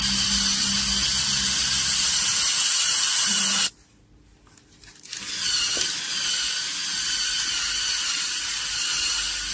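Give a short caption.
Small electric motors and plastic gears whining steadily as a Lego Technic model truck drives, its all-wheel drive turned by an XL motor and its steering by a servo motor.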